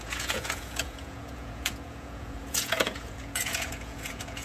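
Metal ladle clinking and scraping against a stainless steel pot, with knocks as boiled stone crab claws are scooped out and dropped into a bowl of ice water. The sharp clinks come scattered at first and closer together in the second half, over a steady low hum.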